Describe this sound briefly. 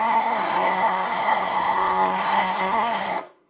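FoodSaver vacuum sealer's pump motor running with a steady hum as it draws the air out of the bag.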